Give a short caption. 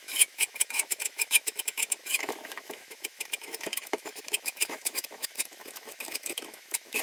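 Plastic filler spreader scraping body filler across a rusted steel machine-gun magazine drum. A few separate strokes come first.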